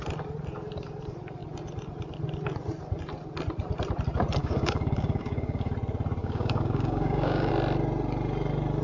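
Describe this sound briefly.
Small motor scooter engine running as it is ridden.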